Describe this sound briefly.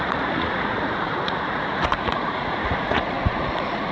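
Rushing water of river rapids, a steady rush with scattered sharp splashes close by.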